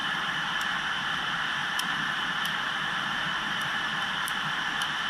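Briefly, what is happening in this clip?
Steady outdoor rushing noise, with a few faint, sharp clicks from a pick and tension wrench working the pins of a Yale Series Y90S/45 padlock.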